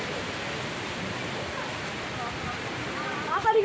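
Steady rushing storm noise of wind and rain. A voice begins near the end.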